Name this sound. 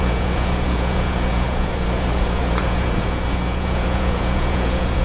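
background hum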